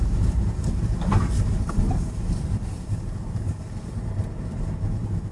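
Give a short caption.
A car driving along: a steady low rumble of engine and tyres on the road.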